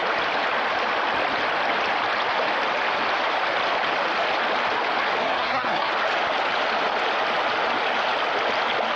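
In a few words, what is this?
creek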